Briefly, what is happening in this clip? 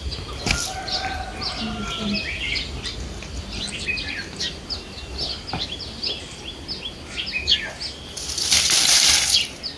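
Scattered bird chirps over quiet outdoor background, with the rustle and crackle of a bundle of dry brushwood being handled.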